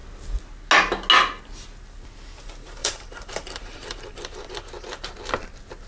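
Hand tools and battery hardware being handled while a car battery's cables are disconnected: two sharp metal clinks about a second in, then a run of small ticks and clicks.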